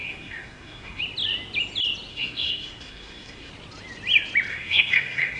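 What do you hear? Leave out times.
Wild songbirds singing.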